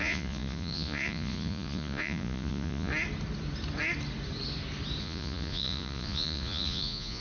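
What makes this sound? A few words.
animal call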